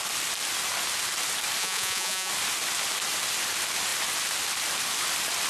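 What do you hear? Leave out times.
Steady rain falling.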